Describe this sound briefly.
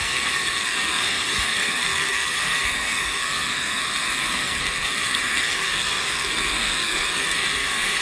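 Waterfall running in a steady rush of falling water.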